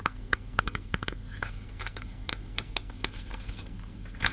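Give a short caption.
Fingernails tapping and scratching on a hard object close to the microphone: a dense, uneven run of quick clicks with short scrapes.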